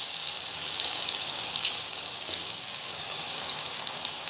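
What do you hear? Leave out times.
Grated-potato pakora batter deep-frying in hot oil in a karahi: a steady sizzling of bubbling oil that swells louder a few times.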